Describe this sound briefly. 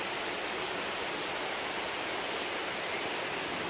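Rain falling in a steady, even hiss.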